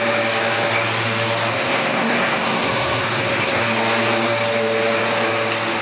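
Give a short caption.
Hoover Dustmanager bagless upright vacuum cleaner running steadily with its brush roll on a rug: a constant whine with several steady tones.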